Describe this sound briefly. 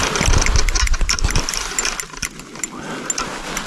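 Small ice-fishing reel being cranked, with a run of irregular clicking and rattling as a hooked arctic char is reeled up through the ice hole.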